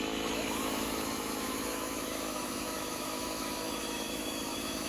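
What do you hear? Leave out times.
Chainsaw running and cutting through a dead tree limb, its engine pitch wavering up and down as it works through the wood.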